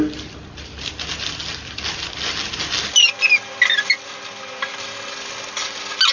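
Thin plastic gloves crinkling and squelching as wet hair dye is rubbed into hair. Around the middle come several short, high squeaks that fall in pitch, over a faint steady hum.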